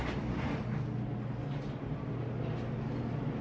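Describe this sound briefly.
Steady low mechanical hum of airport gate machinery.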